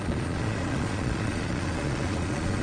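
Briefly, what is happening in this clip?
Thai longtail boat's engine running steadily under way, a loud even drone with a strong low hum that does not change.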